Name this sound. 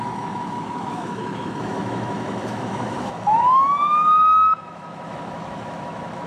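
siren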